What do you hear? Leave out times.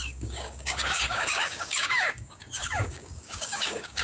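Gulls calling in a flock, many short cries with falling pitch overlapping one another.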